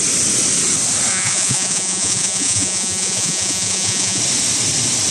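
Steady, unbroken rush of water falling at a waterfall.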